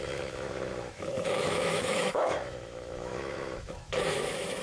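Wolf hybrid growling and snarling in rough bursts, louder about halfway through and again near the end.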